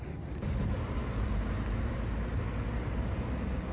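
Steady low rumble of a car driving, heard from inside the cabin, setting in about half a second in after a quieter moment.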